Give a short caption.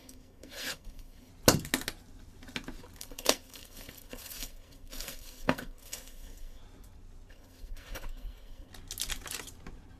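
Wrapping and a silver foil trading-card pack being torn open and crinkled by hand.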